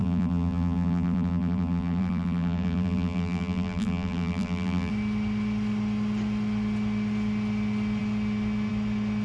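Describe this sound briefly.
Rollback tow truck's engine idling, a steady low hum.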